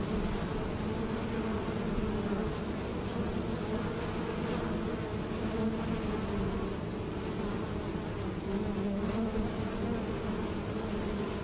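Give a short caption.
Many honeybees buzzing steadily at a hive entrance as they fly in and out, a continuous, even hum.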